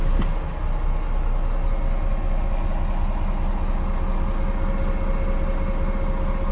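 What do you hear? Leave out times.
Volvo FM 420 truck's six-cylinder diesel engine idling steadily.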